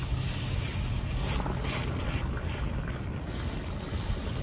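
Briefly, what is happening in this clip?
Hot metal castings quenched in a plastic tub of water: hissing and sizzling.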